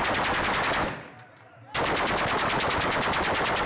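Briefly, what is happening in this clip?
Kalashnikov-type rifles fired into the air on full automatic, very loud and close.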